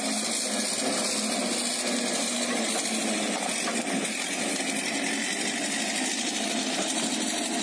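Tracked logging skidder's diesel engine running steadily under load as the machine crawls past. Its tracks are running and a bundle of choked logs is dragging through snow and brush.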